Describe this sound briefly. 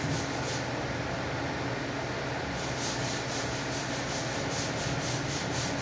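Steady hum and hiss of machinery in a butcher's cutting room, with a few soft knocks as a butcher knife works through a pork carcass.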